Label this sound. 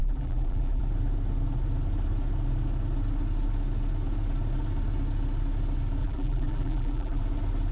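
boat engine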